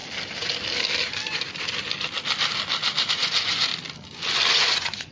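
Crackly, crinkling rustle for about four seconds, then after a brief pause a second, shorter and louder rustle.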